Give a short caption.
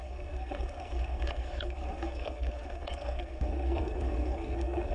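Riding noise picked up by a handlebar-mounted camera on a bicycle: a steady low wind-and-road rumble with tyres humming over dirt and pavement, broken by a few sharp knocks and rattles as the bike jolts over bumps.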